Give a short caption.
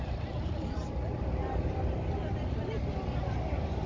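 A steady, low engine hum under the chatter of a crowd of voices.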